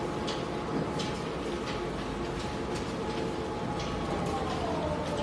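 Industrial twin-shaft shredder and its feed conveyor running: a steady motor-and-gearbox whine with scattered irregular clicks and cracks. Near the end, one whining tone dips in pitch and climbs back.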